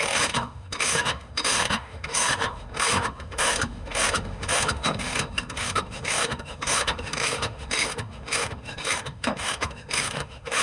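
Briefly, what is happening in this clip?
Wrench working the nut along the threaded rod of a homemade all-thread bushing press, a quick run of short metal scraping clicks as the press draws a suspension bushing out.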